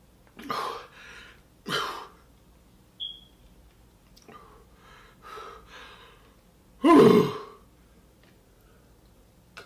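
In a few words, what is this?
man's voice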